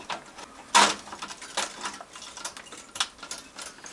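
A sharp click about a second in, followed by a few fainter ticks: a defrost heater retaining clip being hooked behind a refrigerator evaporator coil and pressed into place.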